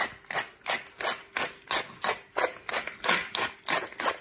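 Allspice being dispensed from a spice container over the pan: a regular run of short, sharp clicks, about three to four a second.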